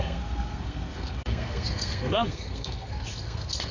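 Steady low rumble of an idling vehicle engine under scattered background voices. About two and a half seconds in there is one short call that rises and falls in pitch.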